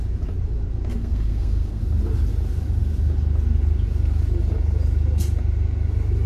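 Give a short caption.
Bus rumbling, heard from inside the passenger cabin: a steady low engine and road rumble with a few light clicks and rattles.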